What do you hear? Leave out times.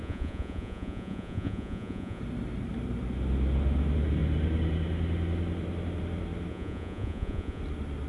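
Mini Cooper S turbocharged 2.0-litre four-cylinder engine running with tyre and road noise, heard from inside the car as it drives.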